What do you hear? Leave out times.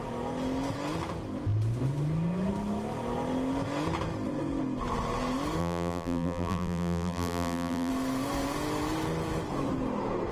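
Turbocharged BMW M30 straight-six in a drift car revving hard.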